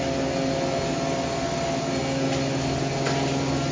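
Steady low hum of a running kitchen appliance or fan, with a couple of faint light scrapes of a spatula on the bread and griddle tray about two and a half and three and a quarter seconds in.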